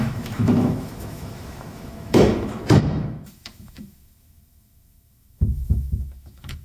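Two sharp thuds about two and two and a half seconds in. After a stretch of dead silence comes a run of small clicks and rattles from a door handle being turned slowly on an interior door.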